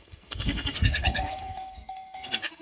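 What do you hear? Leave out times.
Goats bleating, several wavering calls one after another and overlapping.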